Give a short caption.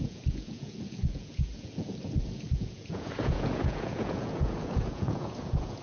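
A slow, steady heartbeat.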